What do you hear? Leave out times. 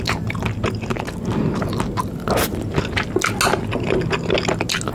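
Close-miked eating sounds of a person chewing a mouthful of spicy Indomie mi goreng noodles with vegetables: irregular wet clicks and smacks from the mouth, with metal chopsticks on the plate as more noodles are gathered.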